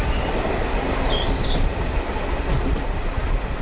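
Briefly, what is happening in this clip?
DEMU train running along the track, heard on board: a steady loud rumble with occasional wheel clicks over the rails.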